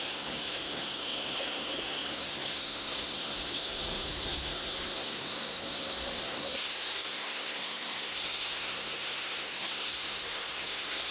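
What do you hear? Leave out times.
Compressed-air gravity-feed spray gun hissing steadily as it sprays paint, the hiss shifting in strength a few times.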